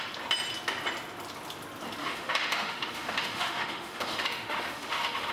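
Stainless-steel RJT fittings on a brewery boil kettle's condenser stack being undone by hand: repeated small metallic clinks and rattles.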